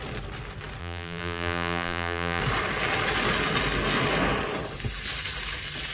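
A soft grout sponge soaked in dish-soap suds being pressed and squeezed under water, giving a wet squelching and fizzing of foam. It swells from about a second in and eases off near the end.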